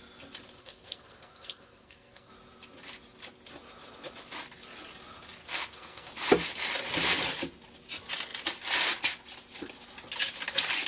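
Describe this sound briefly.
Protective film being peeled off CNC-cut plexiglass parts and crumpled, crinkling and tearing in spells.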